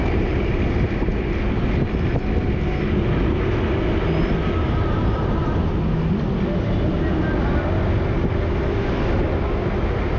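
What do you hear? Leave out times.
A car driving steadily on a paved road: continuous tyre and wind noise with a low engine hum underneath.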